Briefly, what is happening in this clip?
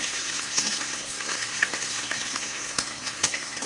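Fried eggs, tomato slices and chapli kebabs sizzling in oil on a flat black griddle (tawa), a steady hiss broken by scattered sharp clicks as a spatula works the food.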